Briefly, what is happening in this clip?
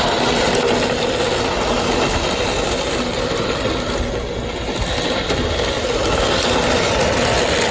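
Electric radio-controlled drift car sliding on rough concrete: a hiss of hard drift tyres scrubbing sideways, with the motor's faint whine. It swells and fades several times as the car swings through its drifts.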